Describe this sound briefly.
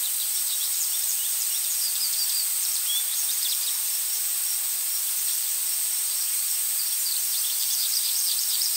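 Forest ambience with songbirds singing: short runs of quick high notes that come and go. Underneath are a continuous even hiss and a steady high-pitched tone.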